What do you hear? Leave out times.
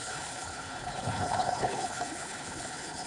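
Underwater sound at a ship's propeller.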